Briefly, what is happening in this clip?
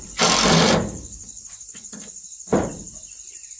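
Cordless drill driving screws into wooden wall planks in a series of short bursts.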